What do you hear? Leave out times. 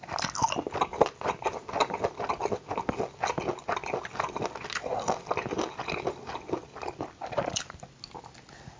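Close-miked chewing and biting of octopus skewers.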